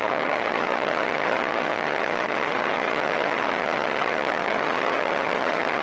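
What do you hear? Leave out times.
A Toyota Levin race car's engine pulling hard at full throttle, heard from inside the car.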